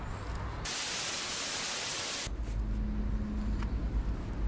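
A burst of white-noise static, like a TV-static transition effect, starting about a second in and cutting off sharply about a second and a half later. A low steady rumble runs before and after it, with a steady hum joining once the static stops.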